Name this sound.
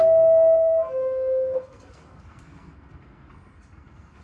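subway train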